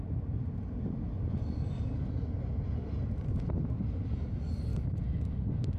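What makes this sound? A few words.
freight train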